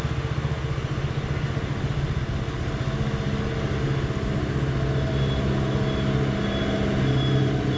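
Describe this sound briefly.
Motor scooter engine idling at a stop.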